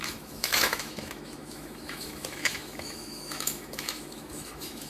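Plastic clicks and scraping as the housing of a neckband earphone is handled and pressed together, with a louder crackle about half a second in, over a steady low hum.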